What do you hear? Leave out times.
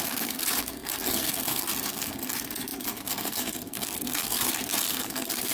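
Clear plastic packaging bags crinkling and rustling in the hands as they are opened, with dense, irregular crackles throughout.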